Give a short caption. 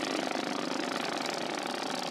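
Several racing riding lawn mowers with flathead engines running laps at racing speed. The engine note swells and fades as the machines pass and round the turns.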